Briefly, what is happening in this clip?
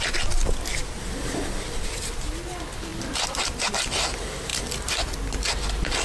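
A large fixed-blade knife shaving thin curls off a dry wooden stick, carving kindling: groups of short, quick scraping strokes with pauses between them.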